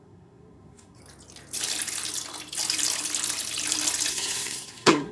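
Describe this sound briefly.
Water poured from a plastic bottle over rusty steel pliers and splashing into a bucket of water, rinsing them after a soak in a black treatment liquid.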